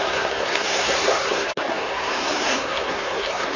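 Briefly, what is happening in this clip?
Hands scooping, slapping and smoothing wet mud in shallow muddy water, with many small splashes and squelches over a steady trickle of water.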